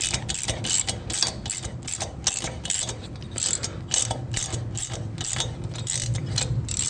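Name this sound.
ratchet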